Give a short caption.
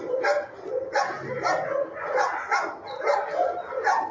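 Several dogs barking in a shelter kennel block.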